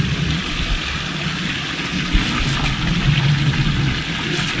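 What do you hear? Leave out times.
Water running steadily from a metal spout pipe into a hollowed-log fountain trough.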